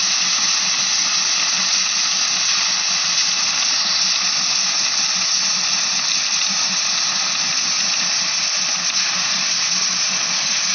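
Small aggregate crushing plant running: crushed stone rattles and tumbles through the rotating drum screen that sorts it by size, a steady, loud rushing noise. A low, steady machine hum lies under it.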